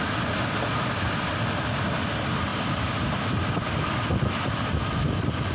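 Tornado wind roaring steadily and buffeting the microphone, a loud continuous low rumble with a rushing hiss above it.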